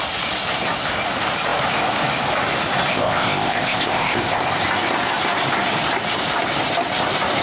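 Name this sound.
steam train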